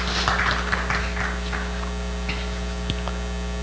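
Steady low electrical mains hum, with faint soft noises over the first two seconds and a single light click a little after three seconds in.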